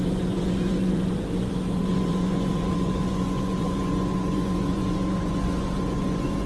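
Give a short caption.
Motorboat engine running steadily at towing speed.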